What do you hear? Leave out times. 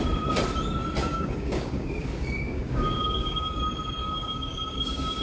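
R62 subway train running into a station: a heavy rumble with rapid, irregular wheel clacks over the rail joints.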